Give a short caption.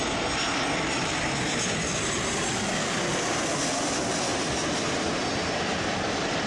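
Boeing 737-800 jetliner landing, its CFM56 turbofan engines giving a steady loud rush with high whining tones.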